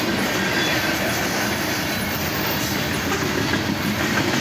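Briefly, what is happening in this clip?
Loaded aluminium coal gondolas of a freight train rolling steadily past: steel wheels running on the rail with a continuous rattle, over a faint steady low hum.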